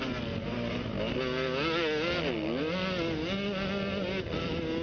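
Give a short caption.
Yamaha YZ125's single-cylinder two-stroke engine racing flat out on a motocross track, revving hard and falling off again and again, its pitch rising and dropping constantly as the rider works the throttle and gears.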